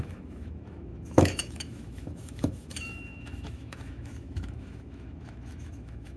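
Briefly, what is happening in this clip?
A microfiber cloth rubbing and wiping over a pinball machine's metal drop-target assembly. Scattered clicks and knocks of the metal parts being handled sound through it.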